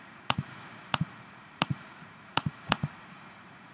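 Sharp, separate computer mouse clicks, about five spaced unevenly at roughly half-second to one-second gaps, with a few fainter clicks between.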